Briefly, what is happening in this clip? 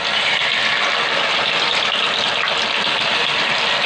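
Turon (banana rolls in lumpia wrappers) deep-frying in hot oil in a wok: a steady, dense sizzle and crackle that slowly dies down.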